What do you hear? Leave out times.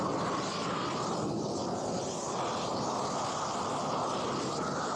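Gas roofing torch burning with a steady rushing flame noise as it melts the underside of a bitumen torch-on membrane being rolled out.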